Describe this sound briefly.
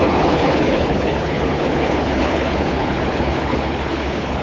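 Red semi-truck (tractor-trailer) passing on a road.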